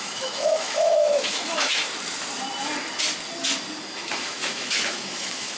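Dry straw of a woven nest basket crackling in short rustles as fingers handle the shrike chicks inside it, a few separate crackles over the seconds. About a second in come a few short, low cooing notes.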